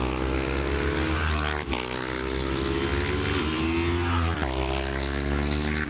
Jacksons Ln, Scarborough, UK - Gold Cup 2020 ...
Gold Cup 2020 ... Twins practice ... dpas sandwich box to MixPre3 ...
11 September, 09:32